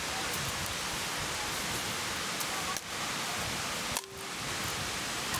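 Steady rushing of a waterfall and river, with three sharp knocks as roasted corn cobs are dropped into a glass bowl.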